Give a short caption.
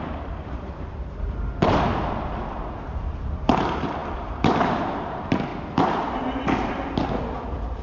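Padel rally: the ball struck by solid padel rackets and bouncing on the court, a dozen or so sharp knocks at uneven intervals.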